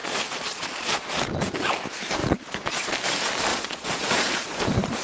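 Close rustling and crinkling of nylon sleeping-bag and tent fabric as someone moves about inside a small tent, with scattered soft knocks.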